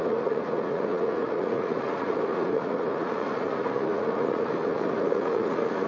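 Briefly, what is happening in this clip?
Steady road noise of a car driving on wet pavement in the rain.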